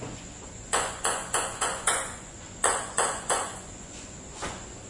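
Table tennis ball ticking sharply off the paddles and the table during a rally: quick runs of clicks about a second and three seconds in, with a last click near the end.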